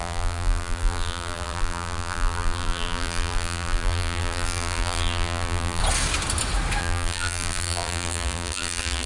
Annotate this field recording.
soundmap: cologne/ nrw, atmo in kleiner kopfsteinbedeckter strasse, morgens - tauben, fahrradfahrer, fahrzeuge, stimmen, project: social ambiences/ listen to the people - in & outdoor nearfield recordings